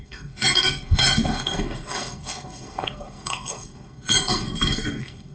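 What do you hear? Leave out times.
A metal spoon clinking and scraping on a plate while scooping rice, in irregular sharp clicks, with chewing between.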